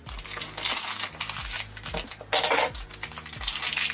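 Small red plastic blind bag crinkling and rustling in the hands as it is worked open to get a figure out, in a run of short, uneven bursts.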